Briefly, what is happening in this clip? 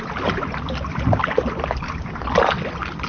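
Small waves lapping and splashing against a rocky lakeshore in irregular little slaps, with wind rumbling on the microphone.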